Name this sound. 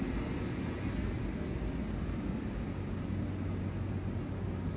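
traffic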